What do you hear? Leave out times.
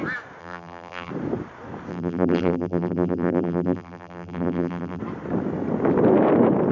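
Waterfowl calling.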